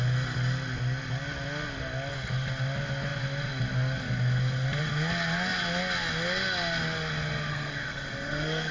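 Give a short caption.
Ski-Doo Summit snowmobile engine running under throttle.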